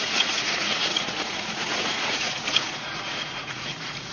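Soft rustling of packing material, with a few light clicks, as a hand digs into a cardboard box for the next item; it tapers off near the end.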